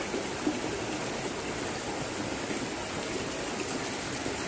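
Steady rush and trickle of river water flowing past the rocks of the bank.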